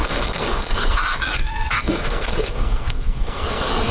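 Handling noise as a bluegill is lifted up out of an ice-fishing hole by the line: scattered sharp clicks and rustles of gloves and line, over a low rumble of wind on the microphone. Two short pitched sounds come about a second in and just after.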